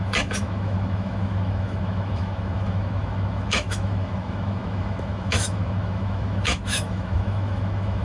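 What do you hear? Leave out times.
Kitchen knife chopping small potatoes on a cutting board.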